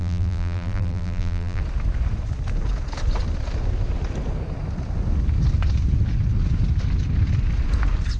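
Wind buffeting a helmet-mounted camera's microphone as a mountain bike descends fast, with a steady low rumble from tyres on dry dirt and loose rock. Scattered sharp clicks and knocks from the bike and trail run through it, with a cluster near the end.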